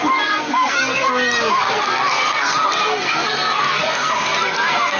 Tahtimarssi P, Oulu, Finland - Lapset, school soccer game party
soccer game in Hiukkavaara school, teachers against children, children screaming: Lapset, clap = children, clap, recording in collaboration with Hiukavaaran koulu